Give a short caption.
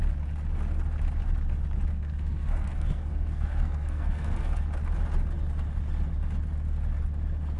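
A vehicle engine running steadily at an even, unchanging speed, deep and low-pitched.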